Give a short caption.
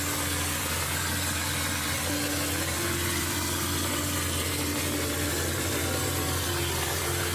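Plaster spraying rig running steadily while cork-lime insulating plaster is sprayed onto a wall: a constant low machine hum under a loud, even hiss of air and material leaving the spray gun.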